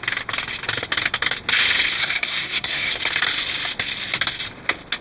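Blue chalk rubbed and scraped across a blackboard in quick shading strokes, with scattered sharp taps against the board. The scraping is loudest in the middle and dies away near the end.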